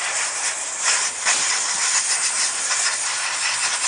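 A loud, steady, hissing jet blown at the motorcycle fuel pump's filter screen to clean grit and fuel residue out of it.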